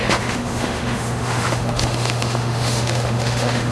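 Footsteps on a wet, slushy driveway, with scattered soft scuffs and crackles, over a steady low hum.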